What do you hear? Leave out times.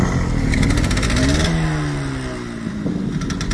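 Off-road motorcycle engines revving.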